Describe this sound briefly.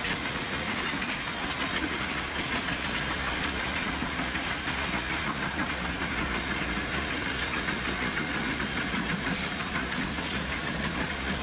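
Freight train rolling past steadily, its wheels clicking over rail joints above a continuous low rumble.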